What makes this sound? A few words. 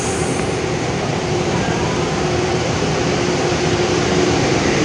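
truck engine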